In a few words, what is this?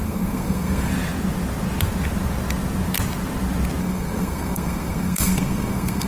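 nail tools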